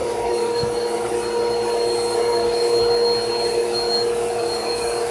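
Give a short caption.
Vacuum cleaner running steadily, a motor hum with a high steady whine over rushing air, as its brush nozzle is drawn over a cat's fur. The loudness and tone waver slightly as the nozzle moves.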